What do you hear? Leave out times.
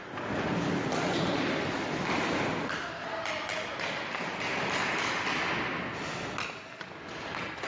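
Ice hockey shooting drill: sticks striking pucks and pucks thudding into a goalie's pads, with skates scraping the ice in between. A few sharp cracks stand out.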